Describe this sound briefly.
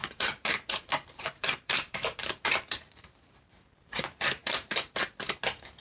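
Tarot deck shuffled overhand by hand: rapid runs of card-on-card flicks in several bursts.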